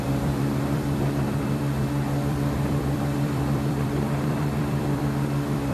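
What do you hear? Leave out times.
Airboat engine and caged propeller running steadily at cruising speed.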